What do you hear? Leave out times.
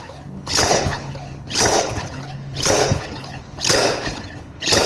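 Slide-hammer diesel injector puller banging repeatedly.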